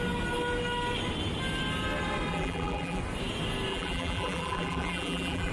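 Vehicle horns, bus horns among them, honking again and again and overlapping at several different pitches over the steady din of a jammed city road full of idling and crawling engines.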